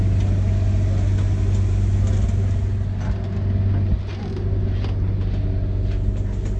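Steady low machine hum with a few fainter steady tones above it, dropping a little in level a little over halfway through. A few light knocks of footsteps on the motorhome's entry steps.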